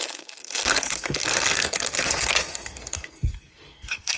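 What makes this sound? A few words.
plastic bag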